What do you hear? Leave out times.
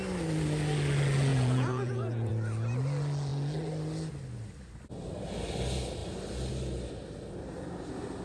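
A vehicle engine revving hard off-road.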